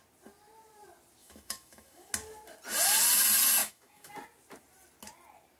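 Cordless drill/driver removing screws from a ceiling fan's switch housing. It whirrs up in pitch for about a second near the middle, with a few brief lighter trigger pulls and clicks before and after.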